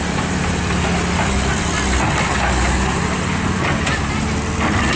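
Diesel engine of a Caterpillar tracked excavator running steadily, with several short knocks and scrapes as the bucket works through a pile of crushed stone.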